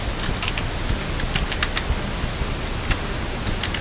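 Computer keyboard being typed on: irregular light key clicks, several a second, over a steady low background hum.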